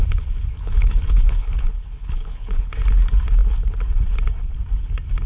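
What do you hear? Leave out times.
Mountain bike descending a rough dirt trail at speed: constant irregular rattling and clattering of the bike over roots and bumps, tyres running on dirt, with a steady wind rumble on the microphone.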